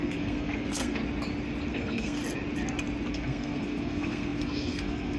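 Steady mechanical hum at one constant pitch over a background of noise, with a faint click about a second in.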